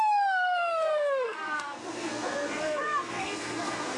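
A long, high-pitched "whoo" from a person, falling slowly in pitch over about a second and a half, followed by softer voices in the background.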